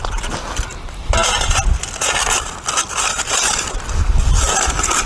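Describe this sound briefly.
A perforated metal sand scoop digging into beach gravel.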